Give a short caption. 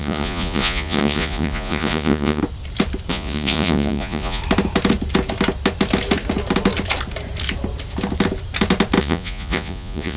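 Handling noise from a metal dryer vent pipe and fiberglass insulation being worked by hand: rapid, irregular clicking, rustling and crinkling over a low steady rumble.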